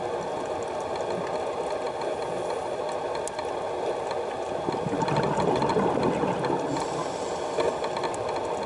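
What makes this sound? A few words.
machine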